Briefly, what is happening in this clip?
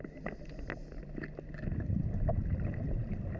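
Scuba diver breathing through a regulator, heard from a helmet camera underwater.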